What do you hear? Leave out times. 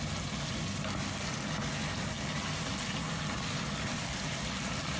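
Chicken curry sizzling in a pan.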